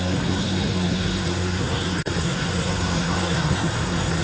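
Steady droning hum of a quadcopter's electric motors and propellers in flight, over a constant hiss and a thin high whine, with a momentary dropout about two seconds in.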